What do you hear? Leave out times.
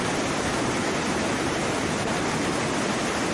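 Waterfall: a steady, loud rush of falling water.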